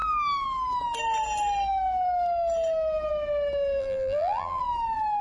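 A siren wailing: its pitch falls slowly for about four seconds, sweeps quickly back up, then falls again and cuts off near the end.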